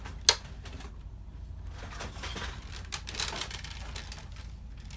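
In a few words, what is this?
clicks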